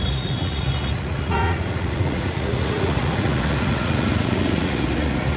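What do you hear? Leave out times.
Roadside traffic noise: a steady rumble of passing vehicles.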